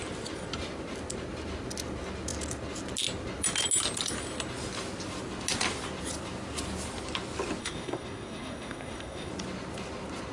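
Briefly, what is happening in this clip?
Irregular small metallic clicks and clinks from an Abu Garcia Ambassadeur 1500C baitcasting reel being handled.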